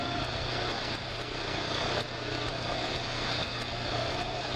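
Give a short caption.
Vehicle engine running steadily at low, even speed while driving along a rough dirt road.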